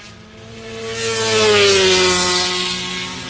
british motorcycle grand prix 2005 ... motogp qualifying ... one point stereo mic ... audio technica ... to minidisk ...